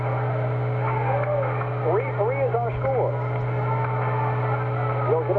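Indistinct background voices and arena sound on an AM radio broadcast of an ice hockey game, over a steady low hum.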